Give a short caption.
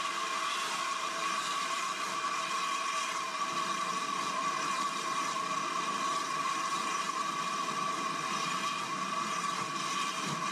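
GWR 4200 Class 2-8-0T tank locomotive No. 4270.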